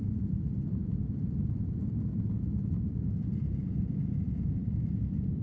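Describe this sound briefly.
Steady low cabin rumble of an Airbus A330-300 climbing after takeoff: engine and airflow noise as heard from inside the passenger cabin.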